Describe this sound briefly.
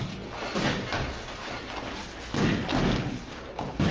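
Boxing gloves landing punches in sparring: irregular thuds and slaps of padded gloves on gloves and headgear.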